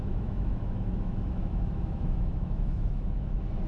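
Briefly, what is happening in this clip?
Semi truck's diesel engine and road noise running steadily at highway speed, a continuous low rumble with a steady engine hum.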